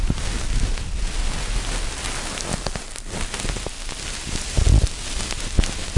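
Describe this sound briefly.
The fluffy cotton puff (bonten) of an ear pick brushing over the ear of a binaural 3Dio microphone.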